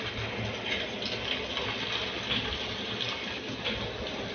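Raw chicken seekh kebabs sizzling as they are laid one by one into hot oil in a frying pan: a steady frying hiss with faint small crackles.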